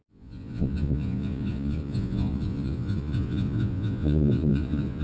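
1989 Dodge Ramcharger's V8 engine idling steadily, rising slightly for a moment a little past the middle.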